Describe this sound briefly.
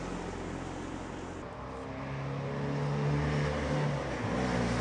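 A motor vehicle's engine running close by in the street, with the hiss of traffic.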